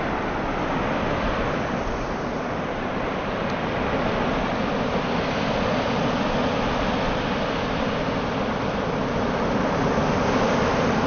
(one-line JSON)
{"title": "Garryvoe Beach, East Cork, Ireland - Tide Coming In, Slowly.", "date": "2019-01-04 12:57:00", "description": "Recorded using Tascam DR-05 inbuilt microphone. Standing in shallow water while the tide decides whether to go in or out.", "latitude": "51.86", "longitude": "-7.99", "timezone": "Europe/Dublin"}